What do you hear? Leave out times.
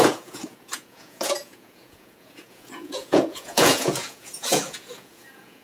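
Handling noise from unpacking a bullpup semi-automatic shotgun.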